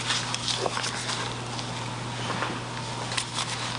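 Soft handling noises as gloved hands flex and press a silicone soap mold to push out a bar of cold-process soap: scattered small clicks and crackles over a steady low hum.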